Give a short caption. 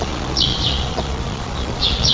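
Small birds chirping.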